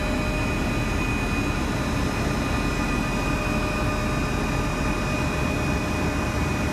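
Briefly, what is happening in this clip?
Helicopter in flight, heard from inside the cabin: steady engine and rotor noise with a constant high whine over it.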